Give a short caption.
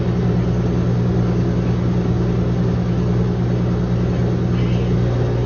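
A 1987 GE SpaceMaker II microwave oven running, with a steady low hum.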